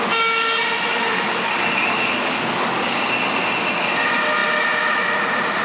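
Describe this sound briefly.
Convoy of military vehicles running through a road tunnel, a steady engine and road din. Horns sound over it.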